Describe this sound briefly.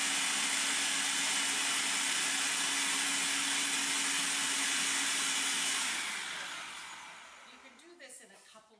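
Food processor motor running loud and steady, chopping cauliflower florets down into a fine, rice-like hash.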